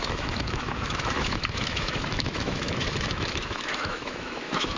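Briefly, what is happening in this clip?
Mountain bike riding fast downhill on a rocky dirt trail: tyres crunching over gravel and stones, the chain and frame rattling over the bumps, and wind rushing on the mounted camera's microphone.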